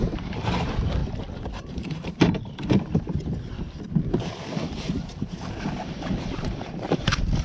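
Knocks, clicks and rattles of gear being handled on a plastic Hobie kayak, scattered irregularly, with a low wind rumble on the microphone.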